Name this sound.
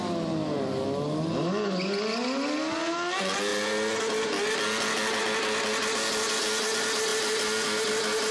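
motorcycle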